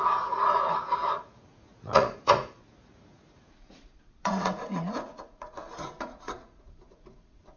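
Spoon stirring thick soup in a stainless steel saucepan, scraping against the pan. There is one long stroke at the start, two short scrapes about two seconds in, then a run of scrapes and clicks from about four and a half to six and a half seconds.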